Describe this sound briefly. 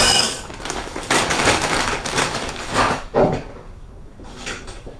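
Kitchen crockery clatter: a rattling pour into a ceramic bowl, with ringing as the bowl is struck.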